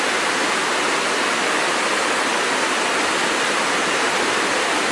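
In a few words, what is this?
waterfall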